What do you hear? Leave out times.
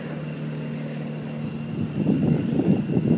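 Aircraft engine noise from a small airplane on the runway, a steady hum under a high whine.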